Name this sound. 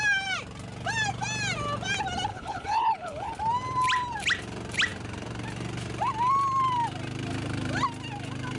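voices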